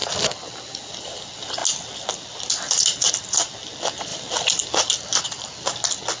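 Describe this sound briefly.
Close-miked chewing and eating of porota dipped in chana masala.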